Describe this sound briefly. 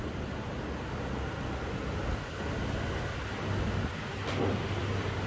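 Steady low rumble of city street traffic.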